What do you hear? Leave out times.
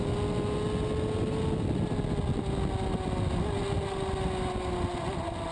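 2011 Suzuki GSX-R750's inline-four engine running hard around a racetrack.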